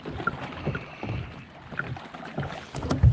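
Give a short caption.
A bass splashing as it is lifted from the water into a kayak.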